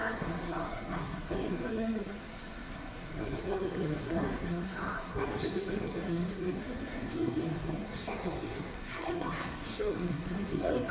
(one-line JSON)
{"title": "Wanhua Station, Taipei City, Taiwan - In the train station platform", "date": "2012-10-31 20:01:00", "latitude": "25.03", "longitude": "121.50", "altitude": "6", "timezone": "Asia/Taipei"}